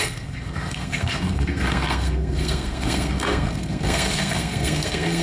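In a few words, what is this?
dishes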